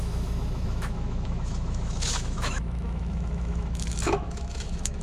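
Forklift engine running steadily with a low hum, and a few short crinkling crunches as the fork tine presses down into a wrapped Snickers bar on a steel rail, the last and loudest about four seconds in.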